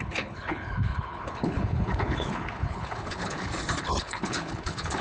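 Irregular metal knocks and clunks with some squeaking and scraping as a lawn mower's rear differential is worked loose and dropped out of the frame. The knocks come thicker and louder near the end.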